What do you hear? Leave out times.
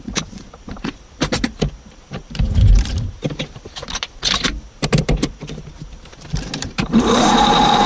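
A few scattered clicks and knocks of handling.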